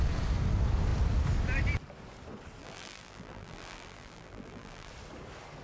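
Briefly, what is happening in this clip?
Wind and rushing water around TP52 racing yachts sailing upwind.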